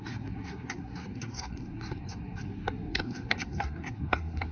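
A person chewing crunchy raw salad vegetables close to the microphone: irregular crisp crunches several times a second, coming thicker in the second half.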